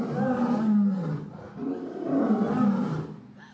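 A lion roaring in two long, deep calls. Each call slides down in pitch, and the second fades away near the end.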